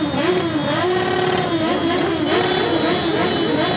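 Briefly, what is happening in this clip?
Several motorcycles and scooters revving their engines together, the engine pitch rising and falling over and over.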